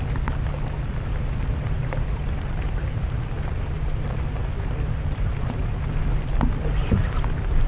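Steady low rumble of wind and water around a small open boat on a river, with a few sharp clicks that come more often and louder near the end.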